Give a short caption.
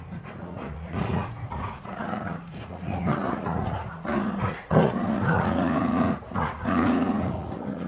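A Chihuahua and a larger dog play-fighting.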